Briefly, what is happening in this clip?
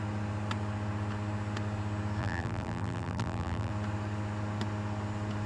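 Steady machine hum at one constant pitch.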